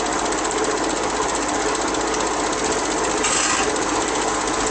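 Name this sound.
film projector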